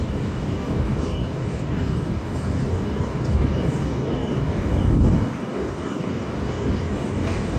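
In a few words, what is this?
mobile crane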